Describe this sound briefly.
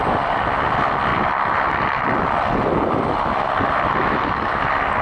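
Light helicopter running on the ground with its main rotor turning: a loud, steady engine and rotor noise.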